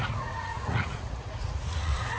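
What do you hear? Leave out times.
Two dogs growling and snarling as they play-fight, with a few short sharp vocal bursts.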